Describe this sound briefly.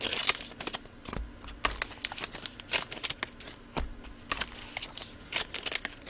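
Trading cards and their packaging being handled and gathered up: fairly faint, irregular crinkling and rustling with many small clicks and taps.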